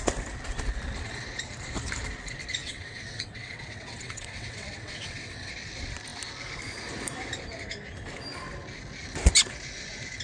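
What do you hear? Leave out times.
Green-cheeked conure chicks pecking at a bowl of mixed seeds: irregular small clicks and scratches of beaks on seed husks and the bowl.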